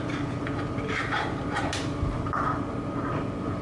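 Light scattered taps and clicks, the sharpest about two and a half seconds in, as a plastic measuring cup is handled and tipped over a stainless steel stand-mixer bowl to pour corn syrup, over a steady faint background hum.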